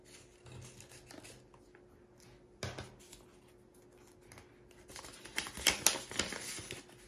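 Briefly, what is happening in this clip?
Rustling and crinkling of paper as a kraft-paper envelope and paper stickers are handled, with stickers pressed onto a notebook page. The rustling comes in short patches.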